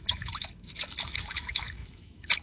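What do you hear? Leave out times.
Seawater sloshing and dripping in a plastic bucket as it is handled, with scattered sharp clicks and knocks.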